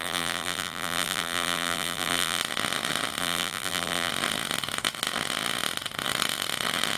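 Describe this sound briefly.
MIG welder arc running a continuous bead on thick steel, a steady crackling sizzle without a break.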